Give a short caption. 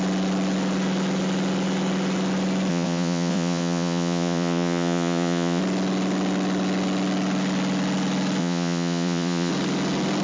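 Detroit Diesel 12V-149 two-stroke V12 diesel engine running at a steady speed.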